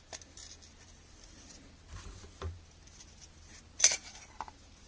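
Handling noises from a Glock pistol and its add-on magwell: soft rubbing and a few light taps, then one sharp click about four seconds in, followed by a smaller one.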